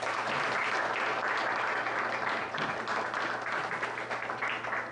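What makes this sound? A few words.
applause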